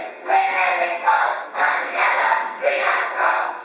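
A choral speaking team of school students reciting loudly in unison, a run of short, punchy phrases spoken together as one voice.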